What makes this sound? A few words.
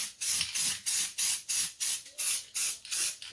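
spray paint can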